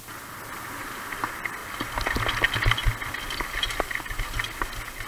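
Mountain bike descending a dirt and grass trail at speed: a rush of tyre noise that builds from about half a second in, with frequent sharp rattles and knocks from the bike jolting over bumps.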